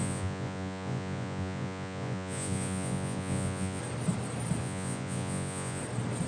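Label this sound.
drawing strokes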